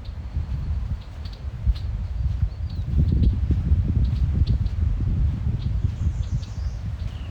Soundscapes > Nature
birds and wind at lake erie shore, ohio, field recording
A brief recording of birds, wind, and lakeshore lappings on Lake Erie, at a muddy little access point near the Ohio/Michigan border, United States. Recorded with an iPhone on June 14, 2022.